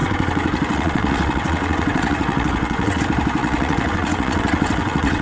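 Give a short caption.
Small fishing boat's engine running steadily at constant speed while underway, a continuous loud drone with no change.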